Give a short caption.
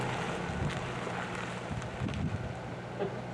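A Renault Arkana passing slowly close by and driving away.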